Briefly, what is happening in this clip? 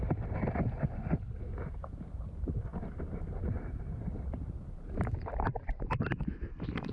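Shallow creek water sloshing and splashing irregularly as someone wades through it, with low wind buffeting on the microphone.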